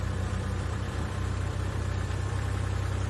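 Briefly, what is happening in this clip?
Massey Ferguson 255 tractor's diesel engine running steadily at low, even revs, heard from on board as the tractor crawls along the track.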